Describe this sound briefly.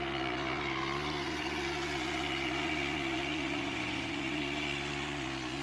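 Mitsubishi Shakti 18.5 hp compact tractor's diesel engine running steadily under load while its PTO drives a 7 ft rotavator through the soil.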